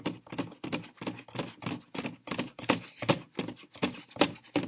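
PVC valve and pipe fitting being twisted tight by hand against a clear plastic tub, giving an even series of short plastic knocks and rubs, about three a second.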